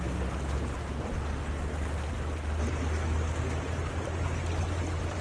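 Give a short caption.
Swollen, muddy creek water rushing steadily, with a low rumble underneath.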